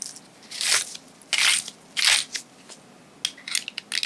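Black pepper being ground over the bowl: three short crunching twists of a pepper grinder. Near the end come several sharp light clinks of a metal spoon against a small glass dish as salt is scooped.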